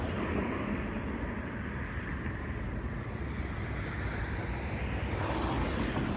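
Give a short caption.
Road traffic running steadily on a nearby road.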